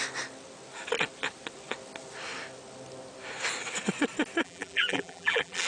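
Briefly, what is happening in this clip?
Golden retriever puppy snuffling and huffing as it rolls and scrambles on crusted snow.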